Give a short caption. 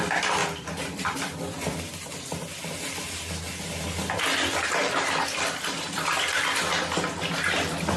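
A computer power supply unit being scrubbed and swished in a basin of soapy water: splashing, dripping and knocks of the metal casing.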